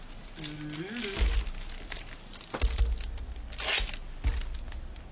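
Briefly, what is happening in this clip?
Plastic trading-card pack wrapper being torn and crumpled in the hands, in irregular crinkling bursts.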